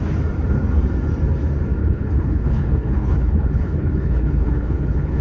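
ThyssenKrupp scenic traction elevator cab travelling in its hoistway, heard from inside the cab as a steady low rumble with a few faint steady tones above it.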